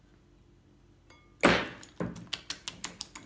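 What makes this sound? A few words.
whisk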